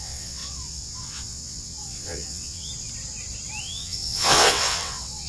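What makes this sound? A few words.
cast net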